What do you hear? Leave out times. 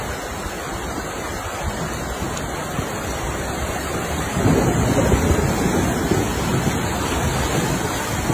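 Floodwater rushing along a flooded street.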